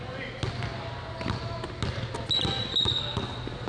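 Basketball dribbled on a hardwood gym floor, about two bounces a second. In the second half, high squeaks like sneaker soles on the hardwood.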